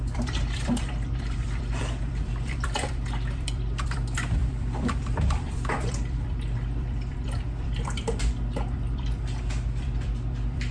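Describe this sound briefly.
Small scattered liquid drips and plops with light kitchen handling clicks, over a steady low hum.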